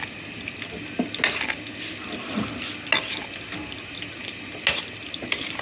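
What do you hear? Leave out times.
A metal spoon mixing wet, spiced boiled potato slices with tamarind water on a plate: soft wet stirring with several sharp clinks of the spoon against the plate.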